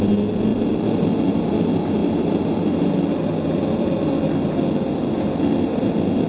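Gym crowd at a basketball game shouting and yelling all at once, a steady loud din of many voices.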